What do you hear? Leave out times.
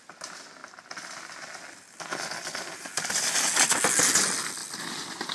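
A downhill mountain bike coming down a dirt trail and passing close by, its tyres crunching and skidding over loose dirt and debris, with rattling clicks from the bike.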